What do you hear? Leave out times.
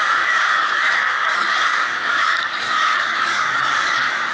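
A large flock of crows cawing continuously overhead, many calls overlapping into a dense din that grows slightly fainter over the stretch.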